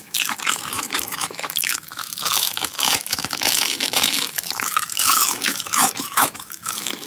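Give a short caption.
Close-miked biting and chewing of crispy fried chicken coated in seasoning powder, with repeated crackling crunches and brief pauses between bites.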